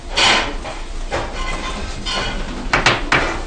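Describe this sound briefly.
Busy kitchen clatter: a chef's knife knocking on a cutting board as an onion is cut, mixed with pans and utensils clanking, in irregular sharp knocks.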